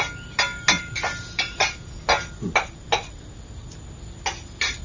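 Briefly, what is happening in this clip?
Spoons clicking and scraping against plates while eating.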